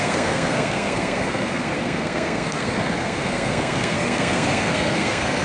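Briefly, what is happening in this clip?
Small sea waves breaking and washing up a sandy beach.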